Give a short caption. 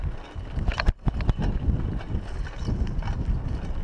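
Raleigh Ascent 26 mountain bike riding over a rough dirt track: a steady rumble of wind on the chest-mounted microphone and tyres on the dirt, with frequent small clicks and rattles from the bike.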